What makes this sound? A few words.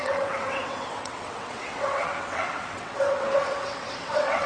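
animal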